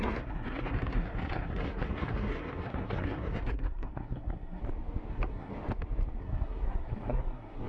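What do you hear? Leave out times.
Diesel passenger train running at speed, heard from inside a carriage: a steady low rumble with many short knocks and rattles, and wind buffeting the microphone.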